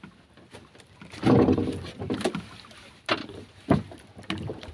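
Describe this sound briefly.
Irregular knocks and bumps on a small wooden outrigger boat while a fishing handline is hauled in by hand.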